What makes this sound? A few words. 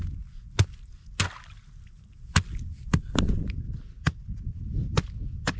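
ice breaking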